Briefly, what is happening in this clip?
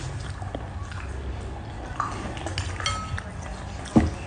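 A person chewing and biting french fries, soft mouth sounds with scattered small clicks and taps.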